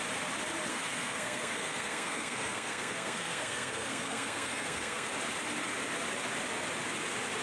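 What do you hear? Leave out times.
Steady rushing of muddy floodwater pouring down concrete steps and across a flooded yard, mixed with heavy rain falling.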